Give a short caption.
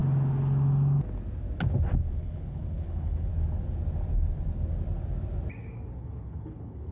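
Porsche 911 (993) Targa's air-cooled flat-six engine under way, its pitch climbing as it accelerates and dropping as it slows, in several shots joined by abrupt cuts.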